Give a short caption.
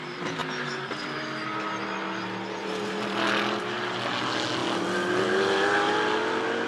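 BMW Z4 GT3's 4.4-litre V8 race engine at full throttle, its pitch climbing through the revs and dropping sharply at each upshift as the car passes.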